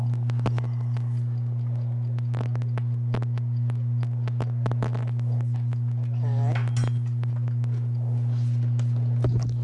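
A loud, steady low hum runs throughout, with scattered light clicks and taps from a spice shaker being shaken over a stainless steel soup pot.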